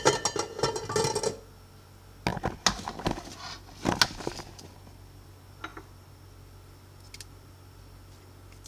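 Stainless steel mixing bowl of a stand mixer clattering: a spatula scraping and knocking against it for about two seconds, then a few more bursts of metallic clinks as the bowl is handled, about two and a half and four and a half seconds in. After that, only a few faint ticks.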